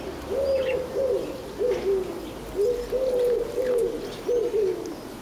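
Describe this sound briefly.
A pigeon cooing.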